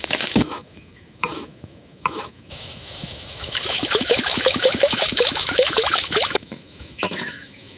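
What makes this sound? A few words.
cricket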